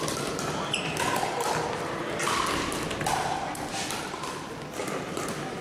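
Pickleball rally: paddles striking the hard plastic ball in a series of sharp pocks, some seconds apart and some in quicker succession, echoing in a large hall.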